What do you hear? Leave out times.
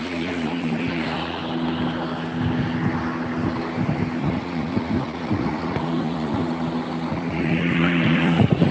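Desert air cooler running.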